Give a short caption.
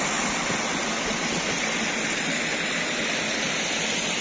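Small mountain river rushing in a cascade over rock ledges into pools, a steady rush of water.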